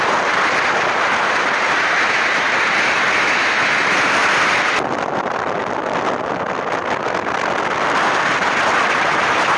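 Loud, steady rushing of wind across the microphone on a moving vehicle, with the vehicle's road noise underneath. About four and a half seconds in, the highest part of the hiss drops away abruptly, and the rushing goes on a little lower.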